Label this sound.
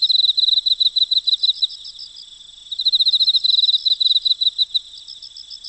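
insect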